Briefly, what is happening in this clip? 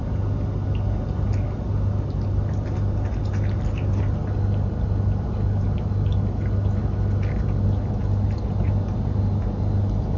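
Maltipoo puppy eating minced meat from a bowl: close, steady chewing with many small clicks. A steady low hum runs underneath.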